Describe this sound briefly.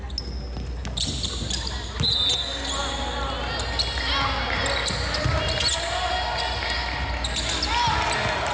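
Live sound of a basketball game in a gym hall: players and spectators calling out and talking, mixed with a basketball being dribbled on a hardwood court.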